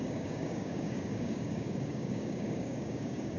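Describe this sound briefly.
Ocean surf breaking and washing up a sandy beach: a steady rumble of waves.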